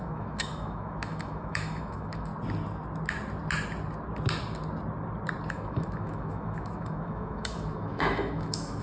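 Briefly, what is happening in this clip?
Small screwdriver turning screws into a plastic device housing: scattered sharp clicks and ticks of the tool on the screw heads and plastic, irregularly spaced, over a steady low hum.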